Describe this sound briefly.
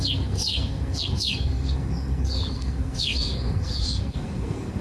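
Small songbirds chirping in the garden.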